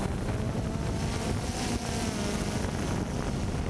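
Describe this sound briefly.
DJI Phantom 2 quadcopter's motors and propellers buzzing, heard from the camera on board.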